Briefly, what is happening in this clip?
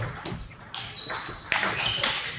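Table tennis ball being hit back and forth: sharp taps, several with a brief ringing ping, along with a few dull thumps.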